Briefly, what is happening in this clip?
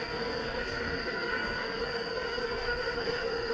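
Tokyu 5000 series subway train running at speed, heard from inside the car: a steady whine from its Hitachi IGBT VVVF inverter and traction motors, with several held tones over wheel and track rumble.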